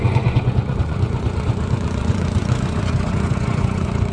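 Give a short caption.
Small engine of a motorized outrigger canoe running steadily under way.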